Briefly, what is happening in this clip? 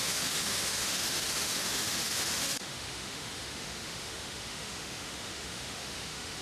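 Bull River Falls rushing steadily over rock, a dense even hiss.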